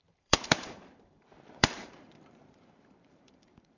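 Three shotgun shots at ducks: two almost on top of each other about half a second in, then a third about a second later, each trailing off in echo.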